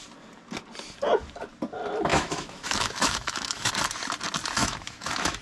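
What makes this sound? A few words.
chip bag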